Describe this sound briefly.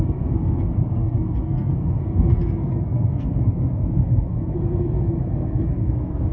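Car driving on the road, heard from inside the cabin: a steady low rumble of engine and tyres, with a faint hum that wavers slightly in pitch.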